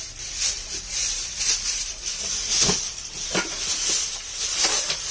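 Shop room tone: a steady low hum and hiss, with two faint knocks about two and a half seconds in.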